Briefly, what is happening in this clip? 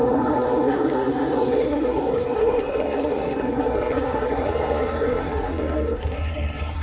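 Freight train rolling past with a steady low rumble.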